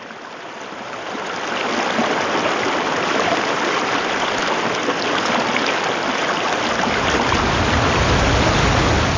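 Steady rushing water that fades in over the first couple of seconds, with a deeper rumble swelling near the end.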